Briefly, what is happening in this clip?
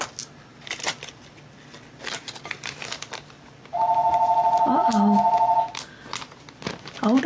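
Clear plastic bag crinkling and rustling in the hands, with small clicks.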